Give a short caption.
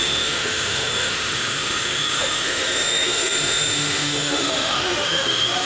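Toy remote-control helicopter's small electric motors and rotors whirring in flight.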